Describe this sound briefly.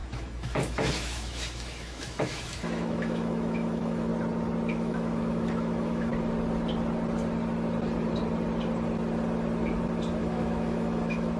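Hands handling rounded bread dough balls and setting them on a baking tray: a few soft knocks and taps.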